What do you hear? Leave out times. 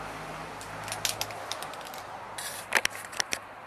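Aerosol spray paint can being shaken.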